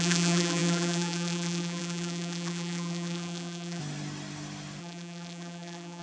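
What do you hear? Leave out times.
A motor vehicle's engine passing by.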